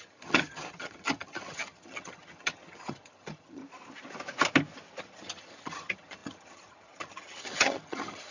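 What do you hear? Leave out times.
Hands working down inside an opened-up pickup dashboard at the gear selector linkage: scattered clicks, knocks and rubbing of plastic and metal parts.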